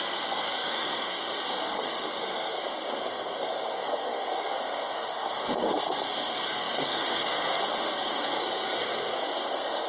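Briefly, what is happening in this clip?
Sea surf breaking and washing up a pebble beach.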